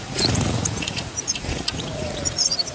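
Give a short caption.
Small songbirds chirping.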